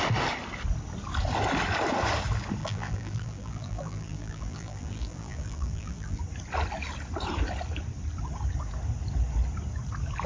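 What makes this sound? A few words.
water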